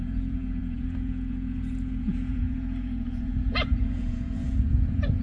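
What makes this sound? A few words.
puppy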